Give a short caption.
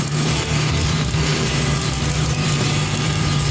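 Shielded metal arc (stick) welding: the electrode's arc crackling and sizzling steadily. Underneath runs the steady drone of an engine.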